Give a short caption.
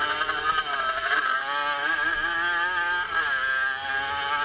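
Small racing motorcycle engine revving hard and close, its pitch climbing and falling as the rider accelerates and backs off through corners.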